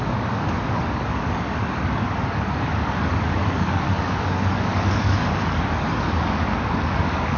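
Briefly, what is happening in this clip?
Steady street traffic noise from passing cars.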